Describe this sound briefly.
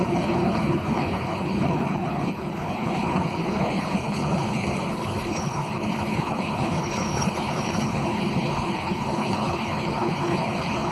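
A Scania DC09 five-cylinder Euro 6 diesel, the engine of a Scania K280UB city bus, running as a steady drone heard from inside the passenger cabin.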